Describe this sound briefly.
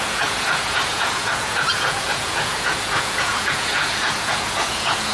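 Distant Victorian Railways K class 2-8-0 steam locomotive working toward the listener.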